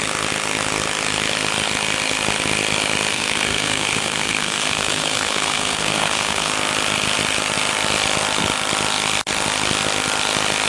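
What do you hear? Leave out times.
Milwaukee M12 Stubby 1/2-inch cordless impact wrench hammering continuously as it drives a 10-inch lag screw into a wooden log round.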